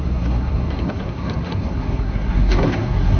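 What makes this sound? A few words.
printer handling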